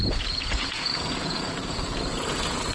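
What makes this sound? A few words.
wind noise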